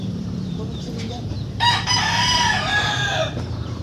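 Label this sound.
rooster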